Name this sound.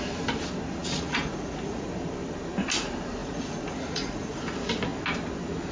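bolt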